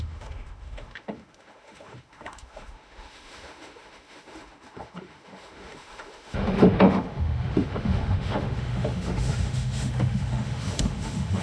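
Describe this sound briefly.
Water lapping and splashing against the hull of a drifting boat, with small knocks.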